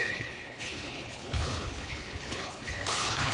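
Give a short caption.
Badminton rally.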